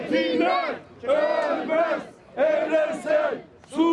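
A young child shouting slogans in a high, loud voice, in short phrases with brief pauses between them.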